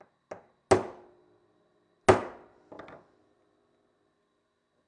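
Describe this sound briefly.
Two sharp hammer blows on a hand-held punch set on a brass gear, marking hole centres.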